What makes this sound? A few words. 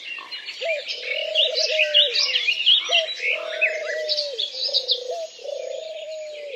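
birds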